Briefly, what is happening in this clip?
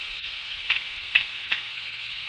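Bald eaglet chicks peeping in thin, wavering high chirps, the begging calls of young being fed, over a steady high-pitched background chorus.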